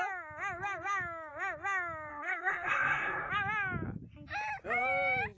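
A person imitating a dog howling: a long, wavering, yelping vocal howl, then a short break about three and a half seconds in and a few shorter howls.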